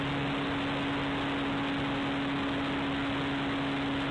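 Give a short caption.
1400kv brushless outrunner motor and propeller of an RC plane running at steady throttle, heard loud and close through the plane's own on-board camera mic. It holds one steady pitch over a constant rushing noise from the airflow and vibration.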